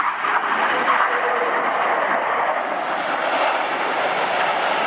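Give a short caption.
Blue Angels F/A-18 Hornet jets flying past with their jet engines running.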